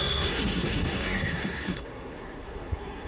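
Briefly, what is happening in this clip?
Cordless drill spinning a paint-mixing paddle in a can of paint, running at a steady whine.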